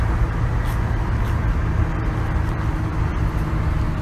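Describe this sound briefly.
Steady low outdoor rumble of road traffic.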